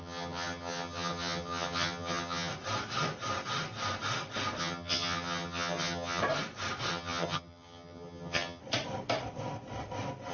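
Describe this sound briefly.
Steel hand saw cutting across a hardwood frame beam in steady back-and-forth strokes.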